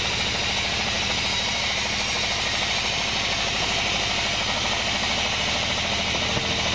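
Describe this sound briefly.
Horizontal band sawmill running steadily, its blade sawing lengthwise through a kenanga log.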